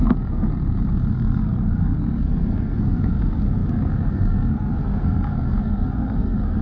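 Wind rumble and tyre-on-road noise on an action camera's microphone while riding a road bicycle, steady throughout, with a couple of short clicks near the start.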